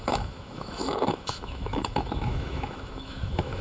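A few sharp knocks and light scuffs of hard strikes on pavement over a faint outdoor background. The loudest knock comes about a third of a second in and a weaker one about a second later.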